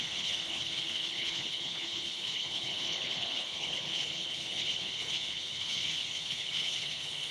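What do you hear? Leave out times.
A chorus of annual cicadas singing: a loud, steady, high-pitched buzz that holds without a break.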